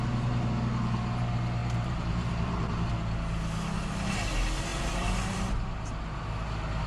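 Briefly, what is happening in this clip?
John Deere 6930 tractor's six-cylinder diesel engine running steadily under load, pulling a Väderstad Cultus cultivator.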